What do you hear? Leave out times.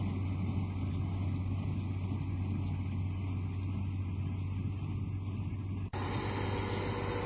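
Case International tractor's diesel engine running steadily as it pulls a Claas Rollant 46 round baler picking up grass for silage.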